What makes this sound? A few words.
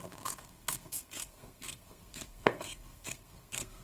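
scissors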